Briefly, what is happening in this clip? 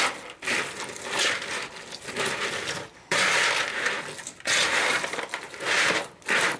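Chocolate-coated rice Chex cereal being stirred in a large plastic mixing bowl: irregular crunching, rustling scrapes one after another, with a few short breaks.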